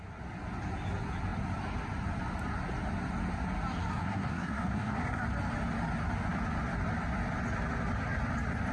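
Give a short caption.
Steady low rumble of railway-station noise with a faint steady hum underneath.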